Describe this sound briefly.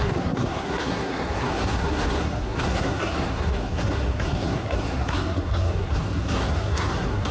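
Auto rack freight cars rolling by: a steady low rumble from the wheels, with a constant run of clicks and clacks over the rail joints.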